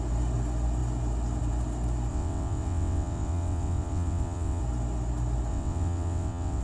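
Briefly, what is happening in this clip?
Steady low mechanical hum, unchanging, with a faint high steady whine above it.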